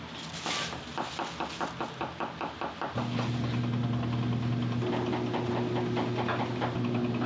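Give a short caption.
Noodle-making machine at work.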